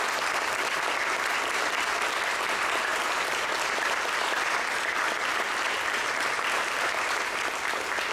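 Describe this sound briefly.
Audience applauding.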